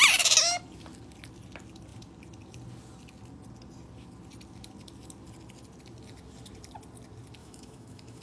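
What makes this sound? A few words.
otter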